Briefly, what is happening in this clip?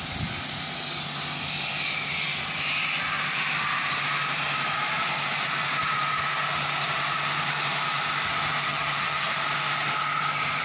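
Pressure washer jet spraying water into the fins of an air compressor's aftercooler core, making a steady hiss with a low hum underneath.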